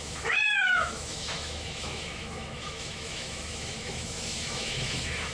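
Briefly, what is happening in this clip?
Domestic cat meowing while being given a bath.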